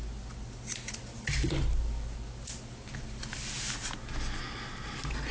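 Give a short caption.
Thin electrical tape being pulled off its roll and torn, with a soft rasp and small clicks, while a cassette shell is handled, giving a few soft knocks.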